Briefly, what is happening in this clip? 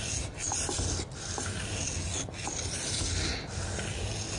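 Spyderco PM2 Wharncliffe knife blade being stroked by hand across a wet sharpening stone, making a faint scraping rasp.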